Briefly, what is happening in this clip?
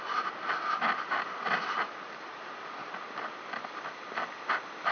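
Ocean surf washing and breaking over lava rocks, a steady rushing hiss.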